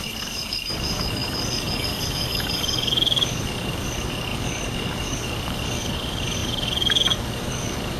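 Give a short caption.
Night insects calling.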